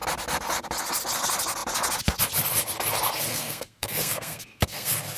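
Glass dip pen scratching across paper as it writes: a faint, even scratching with two brief drop-outs about three and a half and four and a half seconds in.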